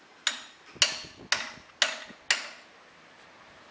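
Hammer blows on a Toyota 7A-series engine: five sharp strikes, about two a second, each with a short ringing tail.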